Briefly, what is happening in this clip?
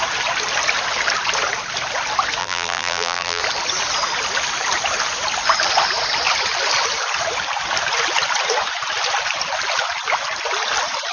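Steady rushing hiss like running water, even and unbroken, with almost no low rumble.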